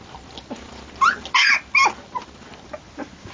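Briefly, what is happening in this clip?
Sixteen-day-old puppies whimpering and squealing in short, high, wavering calls.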